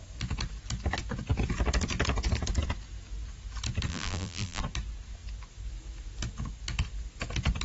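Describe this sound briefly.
Computer keyboard being typed on: runs of soft, quick keystroke clicks with short pauses between them.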